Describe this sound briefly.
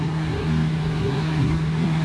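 Aston Martin sports car's engine idling steadily with the driver's door open, a constant low drone.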